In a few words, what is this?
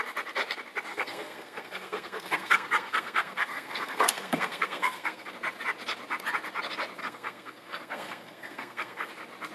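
dog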